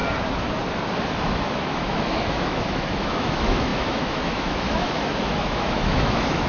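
Sea surf washing on the beach, with wind buffeting the microphone in low gusts. A brief, wavering high call sounds just after the start.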